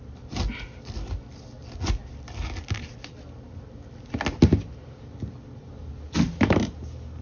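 Kitchen knife cutting through a whole pineapple's tough rind on a cutting board: a series of short crunchy cuts and knocks, about five, the last two close together, before the sound cuts off abruptly near the end.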